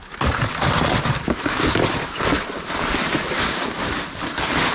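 Rustling of clothing and gift bags being rummaged through by hand, with scattered light knocks and taps.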